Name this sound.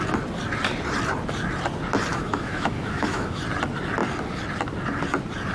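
spoon stirring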